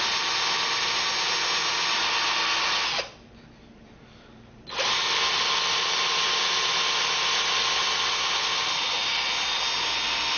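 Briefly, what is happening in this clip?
Electric hand drill boring a hole into a wooden block, running at a steady speed in four bursts with short pauses between.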